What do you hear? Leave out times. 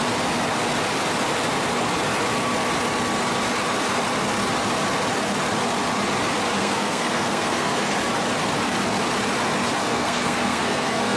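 Hydraulic single-spindle veneer peeling lathe running while it peels a log into thin face veneer: a constant, loud mechanical rush with a steady hum under it.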